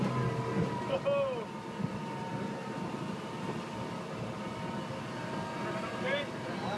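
Redbay RIB's engine running steadily under power at speed, with wind and water rushing past the hull and canopy.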